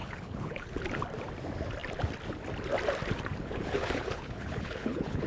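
Irregular sloshing and splashing of water, as from someone moving through shallow water.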